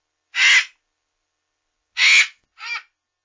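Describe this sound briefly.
Hoarse, crow-like bird calls, given as a vulture's call.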